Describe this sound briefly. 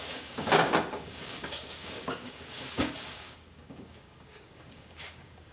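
Plastic shopping bags rustling as they are rummaged through, with a few knocks mixed in.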